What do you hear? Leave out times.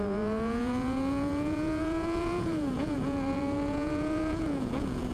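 Kawasaki Z1000 R inline-four engine accelerating through the gears on the move.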